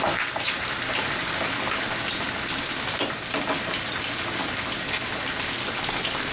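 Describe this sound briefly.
Eggs frying in a skillet: a steady crackling sizzle, with a few sharp taps and scrapes of a metal spatula in the pan.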